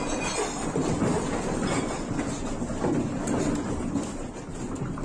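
A room shaking in a strong earthquake: a loud, continuous rumble with rattling and clattering of the building and the things in it.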